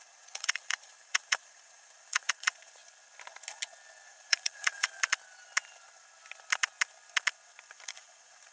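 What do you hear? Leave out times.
DIY battery spot welder firing through nickel strip onto LiFePO4 32650 cells.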